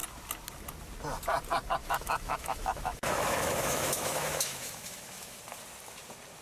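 A white Ford van driving off down a gravel track: engine and tyres crunching on gravel, loudest about three seconds in, then fading as it pulls away. Before that, a quick string of short mid-pitched pulses, about five a second.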